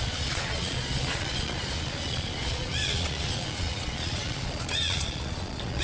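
Baby monkey giving a few short, high-pitched squeaks, each rising and falling in pitch, about three, five and six seconds in, over a steady low rumble.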